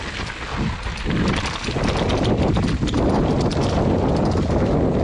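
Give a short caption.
Hardtail mountain bike rolling fast down rocky dirt singletrack: tyres crunching over dirt and stones, with the bike clattering and rattling over the bumps in a constant, loud stream of small impacts.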